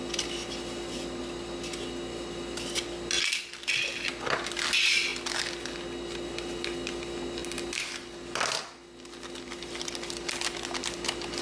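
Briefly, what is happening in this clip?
Plastic packaging bags crinkling and rustling as they are handled, with a few sharper clicks and taps of hard plastic quadcopter parts: a Dromida Ominus canopy, frame and battery bay.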